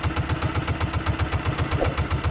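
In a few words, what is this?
boat engine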